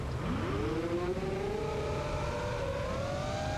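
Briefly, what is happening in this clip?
FPV quadcopter's brushless motors and 5-inch Demon 5045 propellers whining, the pitch rising and falling with the throttle.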